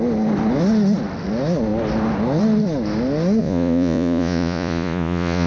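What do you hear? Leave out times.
Husqvarna 85cc two-stroke motocross engine heard from on board, revving up and down over and over as the throttle is worked.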